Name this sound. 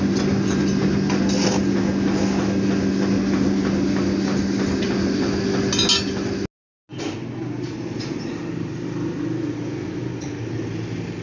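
hammer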